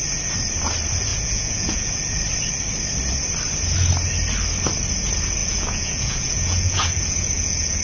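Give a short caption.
Steady high-pitched chorus of crickets and other night insects, with a few faint crackles of footsteps on dry leaf litter.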